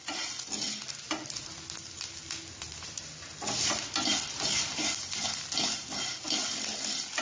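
A spatula scraping and stirring through sago pearls roasting in a little ghee in a pan, in repeated strokes over a light sizzle. The pearls are near the end of roasting, puffing up into balls.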